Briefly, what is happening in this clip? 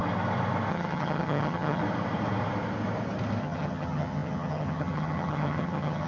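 Truck engine running at low speed with a steady low hum and road noise, heard from inside the cab.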